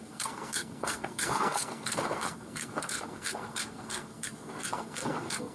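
Salt and pepper shaken out over eggs cooking on a griddle: a quick, even run of short, dry rattles, about three a second.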